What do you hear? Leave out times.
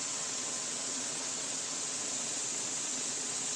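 LCAC hovercraft's gas turbines and lift fans running steadily over open sea, mixed with the hiss of thrown spray.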